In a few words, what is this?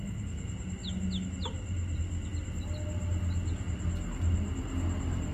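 chick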